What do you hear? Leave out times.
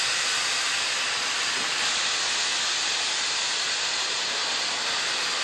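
Nickel Plate Road 2-8-4 Berkshire steam locomotive venting steam.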